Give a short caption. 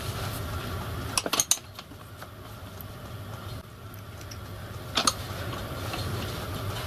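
Small steel valve-gear parts, a vibrating lever with its bush and pin, handled and fitted by hand, giving a few light metallic clicks.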